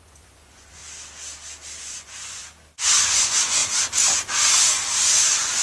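A damp dishcloth rubbing back and forth over an acrylic-coated, wipeable tablecloth, soaking up spilled red wine. It is faint at first, then from about two and a half seconds in it becomes a loud, close scraping hiss broken by quick strokes.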